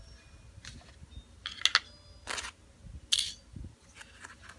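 Small metal screws and tools being handled during disassembly of a 50-round drum magazine: several sharp clicks and light clinks at uneven intervals, some with a brief metallic ring.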